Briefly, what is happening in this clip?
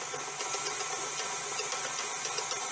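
KitchenAid Classic stand mixer running steadily with its dough hook, kneading soft naan dough in the steel bowl. The motor gives a steady whine and hiss.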